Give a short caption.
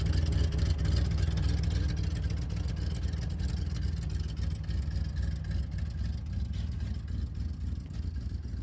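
Engine of a 1979 Chevy C70 tandem-axle grain truck idling steadily.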